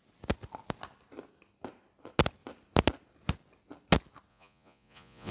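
Crisp, sharp crunches of a dry white chunk of chalk being bitten and chewed close to the microphone, about a dozen crunches at an uneven pace, the loudest ones from about halfway through.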